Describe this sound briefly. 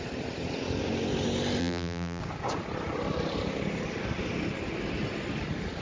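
Street ambience: vehicles passing on the road and people's voices, swelling louder a couple of times as traffic goes by.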